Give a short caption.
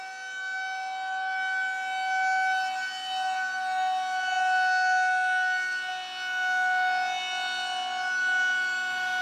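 Federal Signal 2001-130 rotating electromechanical tornado siren sounding a steady tone, its loudness swelling and fading as the horn turns toward and away.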